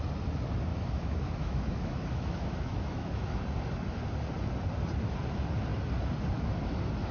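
Steady noise of Niagara Falls' water pouring down, heaviest in the low range and unbroken throughout.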